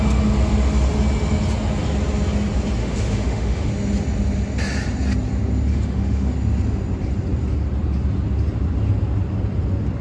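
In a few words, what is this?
freight train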